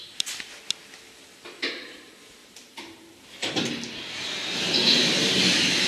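Schindler lift's automatic sliding landing doors opening as the car arrives: a swelling sliding rush about three and a half seconds in, after a few light clicks.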